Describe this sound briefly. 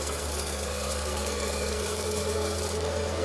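Electric hot-air popcorn popper running, its fan motor giving a steady hum.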